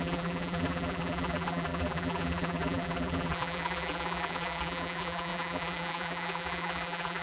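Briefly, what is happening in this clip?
Military jet and helicopter turbine engines running on a ship's flight deck: a dense, steady rush of engine noise with high whining tones. The sound changes abruptly several times as one clip gives way to the next.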